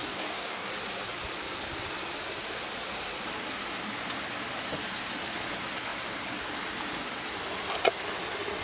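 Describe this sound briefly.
Steady, even rushing noise of outdoor ambience.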